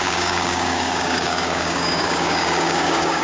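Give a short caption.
Bell 206 JetRanger helicopter flying low with its two-bladed main rotor and turboshaft turbine running, making a spraying pass and flying overhead.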